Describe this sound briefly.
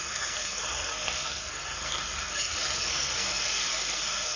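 Ham slices sizzling as they fry in a nonstick pan.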